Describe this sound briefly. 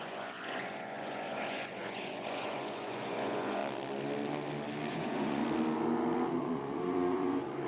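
Several racing quad (ATV) engines running hard together, their pitches rising and falling as riders work the throttle through the turns.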